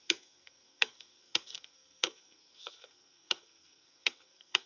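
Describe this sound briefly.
Machete chopping into a green bamboo stem.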